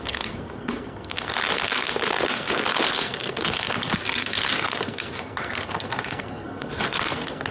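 Plastic blind-box packaging crinkling and crackling as it is handled and the collectible vinyl figure is unwrapped. It is loudest and densest for a few seconds, starting about one and a half seconds in, with a shorter burst of crinkling near the end.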